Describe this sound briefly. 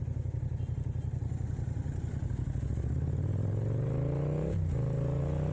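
Yamaha MT-07's parallel-twin engine and exhaust running steadily while riding.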